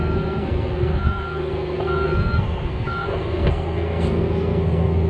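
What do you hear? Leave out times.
Cat 304 mini excavator's diesel engine running and working under hydraulic load as it digs.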